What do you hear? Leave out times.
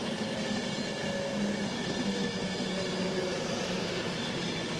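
Virgin Trains electric express passenger train approaching and running through the station at speed.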